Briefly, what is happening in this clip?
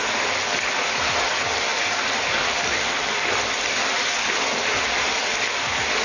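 Chopped onion, capsicum and tomato sizzling in hot oil in a kadai while a steel spoon stirs and scrapes them.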